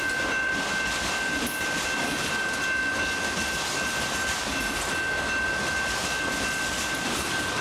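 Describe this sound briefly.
Autorack freight cars of a long train rolling past close by: steady wheel and rail noise, with a steady high whine running throughout.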